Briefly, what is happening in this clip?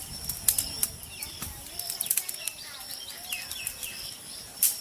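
Wood fire burning with sharp crackles and pops, over small birds chirping in the background.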